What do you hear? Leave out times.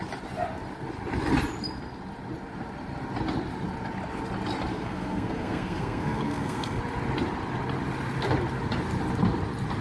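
Garbage truck engine running and growing steadily louder, with scattered sharp clanks and knocks.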